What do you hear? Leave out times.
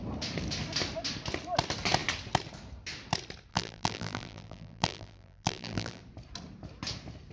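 Paintball markers firing: irregular sharp pops, some in quick runs.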